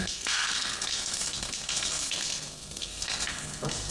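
A shower running: a steady hiss of water spray.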